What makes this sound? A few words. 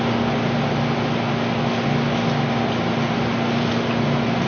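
machine hum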